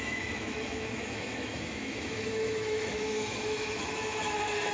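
Freight train flatcars rolling past at speed: a steady rumble of steel wheels on rail, with a thin steady ringing tone that grows stronger from about halfway through.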